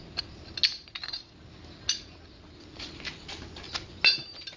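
Scattered light clinks and knocks of a cast aluminium wheel part being handled and set down on a concrete floor, the loudest knock just after four seconds in.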